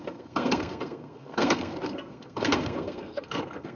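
A motorcycle kick-starter being worked: three or four rattling mechanical strokes about a second apart. The engine does not catch.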